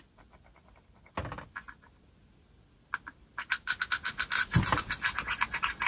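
Rapid crackling and popping from a leaking Moti disposable vape firing on its own, typical of e-liquid spitting on an overheating coil. It starts about three and a half seconds in, after a near-silent stretch with a few soft clicks.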